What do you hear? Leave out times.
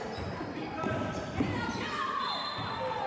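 Basketballs bouncing on a hardwood gym floor, mixed with the overlapping chatter and shouts of players and onlookers, echoing in a large gym.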